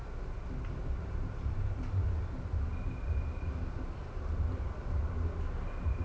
Mladinska, Maribor, Slovenia - late night october cricket, radio